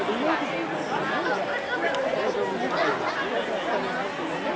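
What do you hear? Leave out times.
Background chatter: several people talking at once, steady and unclear, with no single voice standing out.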